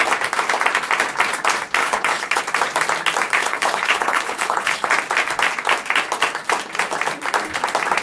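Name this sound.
applause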